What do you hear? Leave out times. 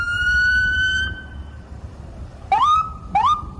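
Police car sirens giving short rising whoops, broken by a few horn honks.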